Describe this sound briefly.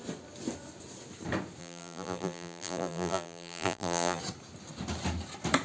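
Cardboard cake box being handled and its flaps opened: scattered light scraping, rustling and tapping.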